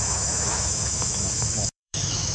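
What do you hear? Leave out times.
Steady, high-pitched chorus of insects, rising and easing slowly.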